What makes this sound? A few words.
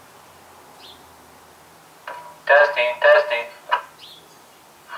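PA speaker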